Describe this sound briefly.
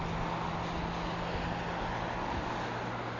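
Airbus A380 airliner's four jet engines at takeoff power, a steady, distant rumble as it lifts off and climbs away.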